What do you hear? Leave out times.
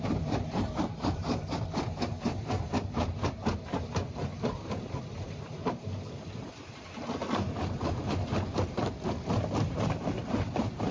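Stone jaw crusher running, its flywheel-driven jaw knocking in a fast, even rhythm as it works on rock.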